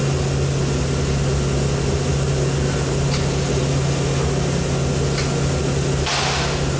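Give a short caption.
Steady hum of an automated layer-picking robot and powered conveyor line running, with a strong constant low drone.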